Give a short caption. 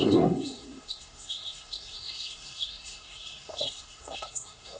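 Small birds chirping again and again, over kitchen sounds of a spatula scraping and tapping in a wok.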